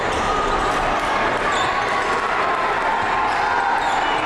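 Live basketball game sound in a packed gym: a basketball dribbling on the hardwood court and short high sneaker squeaks over a steady hum of crowd voices.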